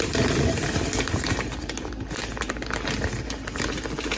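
Plastic candy bag crinkling as mini marshmallows are poured from it into a glass jar, with many small crackles and one sharper click about halfway through.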